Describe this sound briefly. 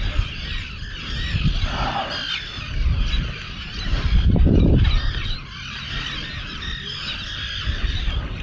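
Gulls calling over the water, a busy chorus of overlapping calls.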